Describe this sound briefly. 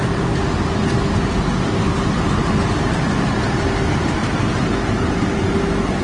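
Wood veneer printing line machinery running.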